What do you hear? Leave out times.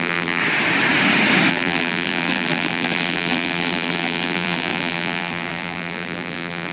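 Sea waves breaking and washing up a pebble beach.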